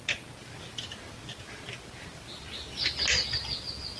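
Mostly near silence, broken by faint clicks of small metal parts being handled and fitted at the presser bar of an industrial sewing machine: a light click a quarter second in and a sharper one about three seconds in. A faint high chirping sounds near the end.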